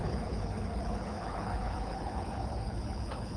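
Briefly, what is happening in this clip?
Insects buzzing steadily and high over a low traffic rumble.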